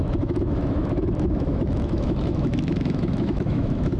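Minibike engine running loud and close, a rapid low pulse, as the bike rides along.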